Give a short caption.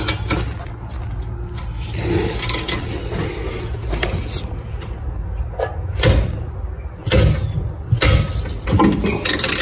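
Socket ratchet with an E18 Torx socket clicking in short strokes as it loosens the brake caliper mounting bolts, with scattered knocks and clinks of metal tools.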